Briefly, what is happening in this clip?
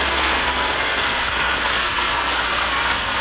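Honda CB1300 Super Bol d'Or's inline-four engine running at low city speed, its note rising and falling gently as the bike speeds up and slows, under steady wind and road noise.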